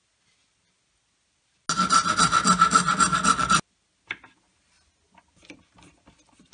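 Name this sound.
drill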